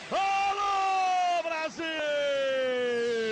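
Radio football commentator's drawn-out shouts in a goal call: two long held cries, each well over a second, slowly sliding down in pitch.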